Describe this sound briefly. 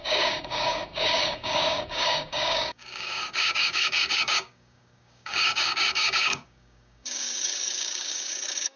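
A strip of sandpaper pulled back and forth, shoeshine-style, over a carved spalted-wood crankbait body held in a vise.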